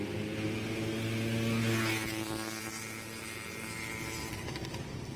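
A motorcycle passes by. Its engine note is loudest about two seconds in, then drops in pitch and fades as it moves away.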